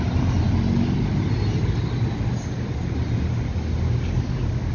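Low, steady rumble of road traffic.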